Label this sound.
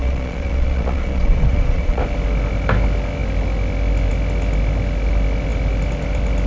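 mains hum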